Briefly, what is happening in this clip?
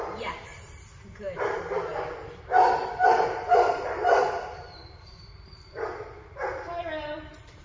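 A dog barking in several bursts of quick, repeated barks, with pauses between the bursts.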